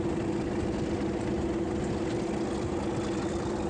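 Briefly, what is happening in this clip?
Class 37 and Class 31 diesel locomotives working hard together with the train under way.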